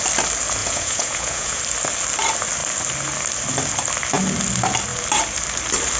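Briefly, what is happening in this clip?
Sliced onions sizzling in hot mustard oil in a metal kadhai. The hiss starts suddenly as they go in and keeps on steadily. A metal spoon scrapes and clinks against the plate and pan a number of times as the onions are pushed in and stirred.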